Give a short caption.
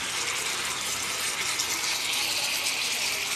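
Pork steak bubbling and sizzling in its marinade in a pan, a steady hiss, while a metal spoon stirs it.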